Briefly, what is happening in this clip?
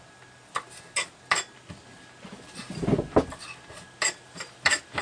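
Kitchen knife chopping an onion finely on a wooden cutting board.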